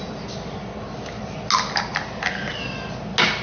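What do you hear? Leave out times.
A ring of metal measuring spoons jingling as it is handled.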